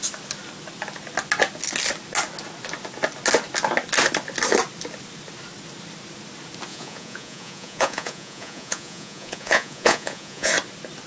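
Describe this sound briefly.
A thin plastic straw wrapper being crinkled and torn open, in short crackles and clicks, as a drinking straw is unwrapped for a cup drink.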